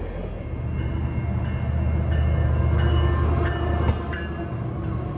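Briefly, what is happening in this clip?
GO Transit commuter train passing: bi-level passenger coaches rolling by with wheels clacking over rail joints over a low diesel locomotive drone.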